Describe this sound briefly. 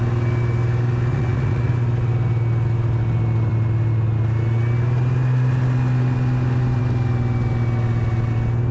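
Yamaha Venture snowmobile engine running steadily under way.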